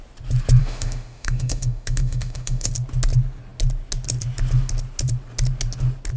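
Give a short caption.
Typing on a computer keyboard.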